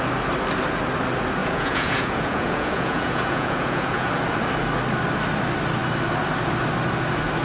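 Steady running noise of an industrial meat-slicing and conveyor line: a constant low hum under a dense machine whirr, with a few faint clicks.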